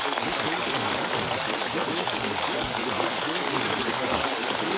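Steady rain noise, evenly hissing, with a low jumble of many overlapping spoken voices mixed beneath it: layered affirmations of a subliminal audio track.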